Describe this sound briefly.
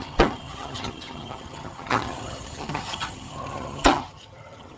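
Moulded plastic cupboard panels knocking and clicking as a side panel is handled and pressed into the frame's slots.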